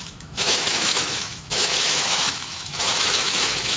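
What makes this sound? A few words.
tissue paper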